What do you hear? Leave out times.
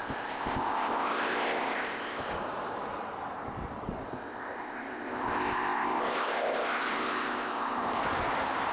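Trains running on an elevated concrete railway viaduct: a rushing rumble of wheels that swells and fades in waves.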